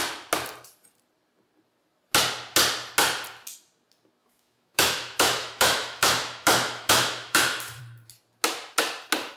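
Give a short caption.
Mallet blows driving a carving chisel into a walnut seat blank to chop out waste.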